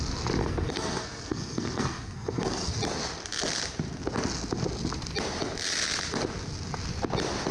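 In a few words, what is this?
firework cake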